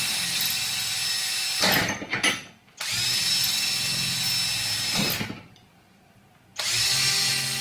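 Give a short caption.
Cordless drill with a 4.5 mm bit drilling rivet holes through steel trunking lid clamped in a vise.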